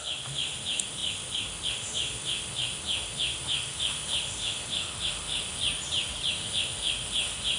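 A steady, even series of short chirps, each note dropping slightly in pitch, repeated about three and a half times a second from a calling animal, over a low outdoor rumble.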